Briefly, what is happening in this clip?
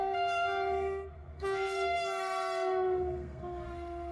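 Multi-tone air horn of a GM (EMD) diesel locomotive.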